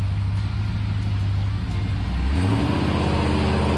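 Fuel-injected 383 cubic inch GM crate V8 of a 1968 Chevrolet pickup running with a low, steady exhaust note, rising in pitch about two and a half seconds in and holding there.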